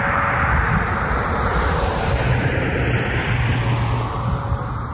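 Aircraft passing overhead: a steady rushing engine noise whose pitch seems to sweep down and then back up as it goes over, with a low hum strongest in the middle.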